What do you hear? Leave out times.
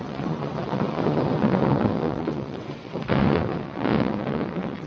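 Soundtrack thunderstorm: rain with thunderclaps.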